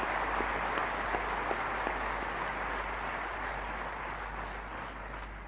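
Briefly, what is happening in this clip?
Audience applauding.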